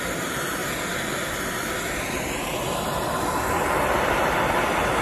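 Handheld blowtorch burning with a steady hissing flame, getting somewhat louder past the middle as the flame is brought onto metal disc brake pads.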